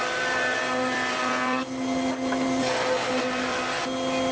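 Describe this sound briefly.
Table-mounted router running steadily with dust extraction, its raised-panel bit cutting a quarter-sawn sapele panel as it is fed along the fence.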